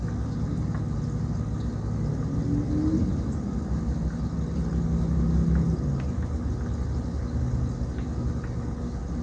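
Low, steady background rumble and hum, with a short rising tone about three seconds in and a held tone that drops away about six seconds in.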